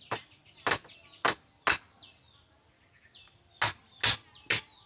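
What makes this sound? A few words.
hammer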